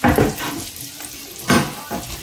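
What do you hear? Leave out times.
Garlic, butter and lemon sauce sizzling quietly in a frying pan as it is stirred, with three sharp knocks of the utensil against the pan.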